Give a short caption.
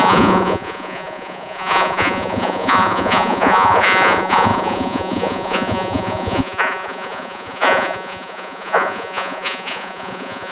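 Dough sheeting machine rolling out pastry dough.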